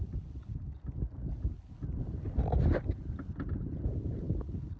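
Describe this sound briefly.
Low, fluctuating rumble of wind and road noise inside a car, with wind buffeting the microphone and a few brief rustles.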